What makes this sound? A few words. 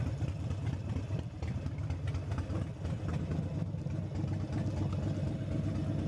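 motorcycle engine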